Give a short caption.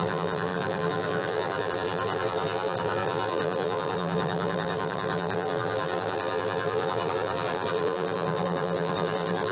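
Richpeace automatic pattern sewing machine stitching a sofa-bed panel, its needle running in a fast, even stream of strokes.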